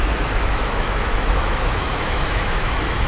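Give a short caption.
Steady rush of a forest stream, an even hiss of running water.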